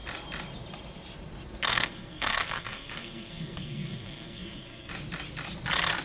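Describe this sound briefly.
Camera shutter firing.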